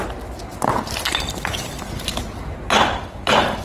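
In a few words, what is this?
hammer on stone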